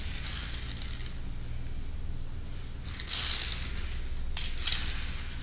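Hot Wheels die-cast toy car rolling on ceramic floor tiles, a gritty rolling hiss that swells and fades, with two sharp clicks near the end.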